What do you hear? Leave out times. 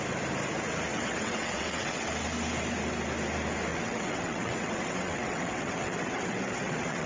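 Heavy rain pouring steadily onto a wet paved road.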